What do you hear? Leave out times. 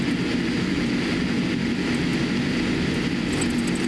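Steady low drone inside the cabin of a Boeing 787-8 taxiing, its GE GEnx-1B engines at taxi power, with a few faint steady whine tones above the hum.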